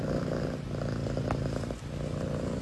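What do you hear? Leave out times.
A domestic cat purring faintly and steadily.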